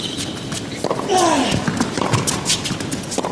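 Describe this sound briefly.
A tennis rally on an indoor court: sharp racket-on-ball strikes, with shoe squeaks on the court surface between them.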